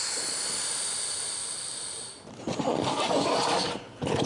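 Air hissing out of a rubber inner tube's valve stem, fading away over about two seconds. Then rubber rubbing and scraping as the limp tube is worked into the tire.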